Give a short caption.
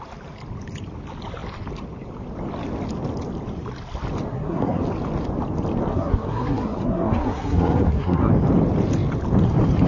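Wind buffeting the camera microphone over water lapping and splashing around a sit-on-top fishing kayak as it is paddled.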